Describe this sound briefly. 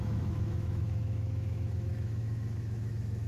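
Norfolk Southern GE ES44AC diesel-electric locomotive passing close by, its 12-cylinder GEVO engine a steady, loud low rumble.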